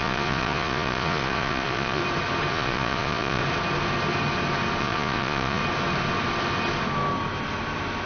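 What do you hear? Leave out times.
Ultrasonic cleaning tank running with its water circulation pump: a steady machine hum with several steady tones over a noise of moving water.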